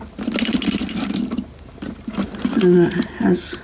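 Plastic toy turret of a Transformers tank-mode figure being turned by hand: a quick run of small plastic clicks in the first half, from a ratcheting joint.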